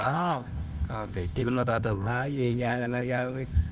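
A man's voice with strongly rising and falling pitch, then one long drawn-out note held for about a second and a half, over a steady low hum.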